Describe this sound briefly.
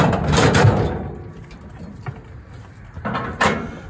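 Brahman cattle being worked in a chute.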